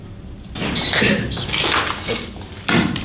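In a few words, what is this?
debris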